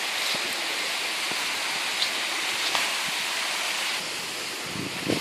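A shallow stream rushing over its stony bed, a steady hiss of running water. Just after four and a half seconds in, a few brief low thumps rise above it.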